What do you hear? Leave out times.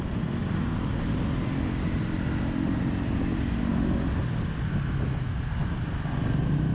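Motor-scooter engines running close by in slow town traffic, over a constant low rumble of wind on a moving bicycle-mounted microphone.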